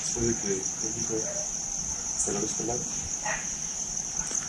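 Crickets chirring steadily in one continuous high drone. A few faint, short, low pitched sounds come and go in the first three seconds.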